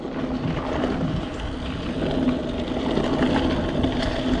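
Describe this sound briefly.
Mountain bike ridden fast on a dirt singletrack: knobby tyres rolling over the trail with a steady hum, the bike rattling and knocking over bumps, and wind buffeting the microphone.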